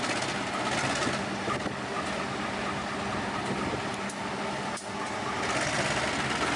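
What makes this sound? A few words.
locomotive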